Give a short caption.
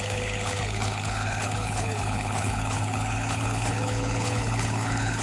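Fiat 100-90 tractor's six-cylinder diesel engine running steadily under load as it pulls a five-shank subsoiler through the soil.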